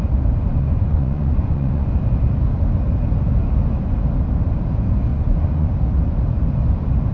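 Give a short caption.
Shinkansen train running, a steady low rumble and rush heard from inside the car by the doors, with a faint steady high whine above it.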